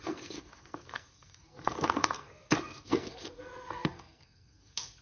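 Scattered rustles, taps and soft clicks of hands working potting mix around an anthurium and brushing its leaves in a pot.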